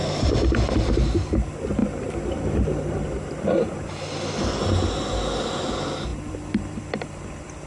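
Diver breathing underwater: two drawn breaths with a high hiss, each about two seconds long, with low rumbling and bubbling around them.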